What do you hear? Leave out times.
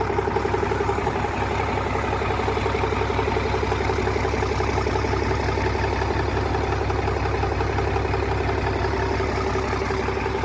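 Yamaha MD750 six-cylinder marine diesel engine running steadily on a test stand.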